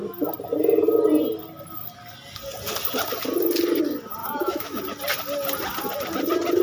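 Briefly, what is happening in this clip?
Domestic pigeons cooing.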